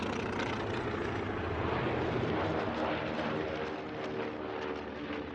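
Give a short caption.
Propeller warbirds' radial piston engines running on low flying passes, a steady loud drone.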